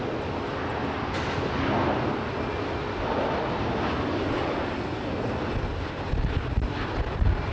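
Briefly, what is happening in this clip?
Airbus A350-1000 jet engines (Rolls-Royce Trent XWB) running at taxi power as the airliner taxis, a steady rushing hum.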